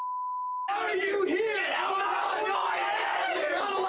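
A censor bleep, one steady beep lasting most of the first second, then a group of teenagers yelling and shouting over one another.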